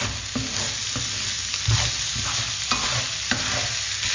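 A wooden spatula stirring and scraping a pan of ground beef and diced vegetables being fried, in strokes a little under two a second, over a steady sizzle.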